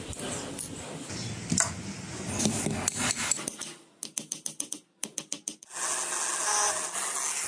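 Handling and scraping sounds of a thin spring-steel wire being worked against pliers and a steel block. About halfway through there is a quick, even run of about eight light clicks, and near the end a rubbing hiss that fades away.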